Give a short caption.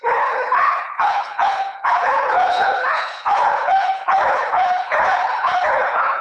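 Shelter dogs barking in a kennel block.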